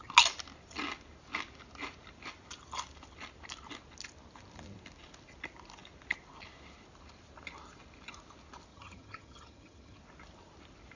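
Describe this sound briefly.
Close-miked eating.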